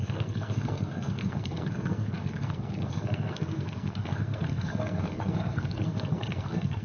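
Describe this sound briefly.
Steady dense bubbling and gurgling of HHO gas from a running 118-plate electrolysis cell passing through water in plastic reservoir tanks.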